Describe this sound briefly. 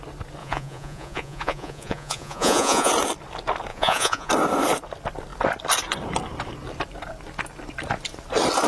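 Close-miked eating sounds.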